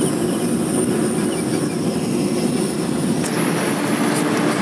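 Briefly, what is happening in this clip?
Steady road and tyre noise of a car driving on a highway, heard from inside the cabin.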